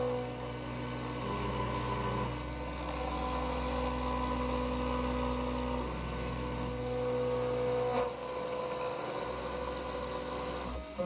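Small desktop CNC router milling a clear plastic sheet: the spindle motor runs and the stepper motors whine together as several steady tones that shift to new pitches every few seconds as the cutter moves. A single sharp click about eight seconds in.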